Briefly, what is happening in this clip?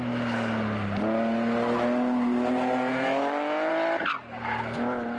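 Historic competition cars driven hard uphill one after another, engines revving and climbing in pitch through the gears. An open Seven-style roadster's engine comes first.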